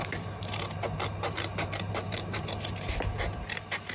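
Scissors snipping through cardstock along a curved line, a quiet run of short crisp snips at about four a second.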